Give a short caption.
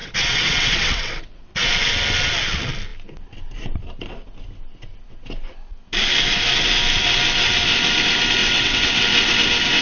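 Ryobi cordless screwdriver running as it drives the centre screw that holds a drive cup to the C-hub.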